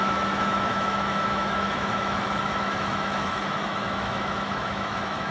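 Tractor running steadily while pulling a multi-row rotary tiller through soil: an even mechanical hum with a noisy wash over it, slowly getting a little quieter.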